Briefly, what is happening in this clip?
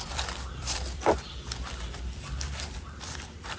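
Wooden spoon scraping and tapping in a clay pot, breaking up lumps of finger millet dough among leaves and beans. A run of soft scrapes and small clicks.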